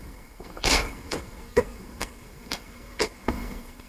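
A series of faint, sharp taps on a hard tennis court, about two a second; the first, about a second in, is the loudest and rings on briefly.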